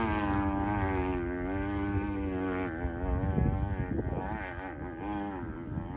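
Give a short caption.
Distant off-road motorcycle engine revving hard on a steep hill climb, its pitch rising and falling with the throttle.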